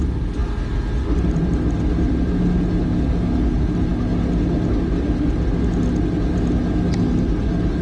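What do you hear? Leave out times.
Off-road 4x4's engine running steadily.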